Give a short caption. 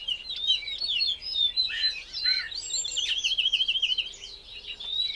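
Woodlark singing.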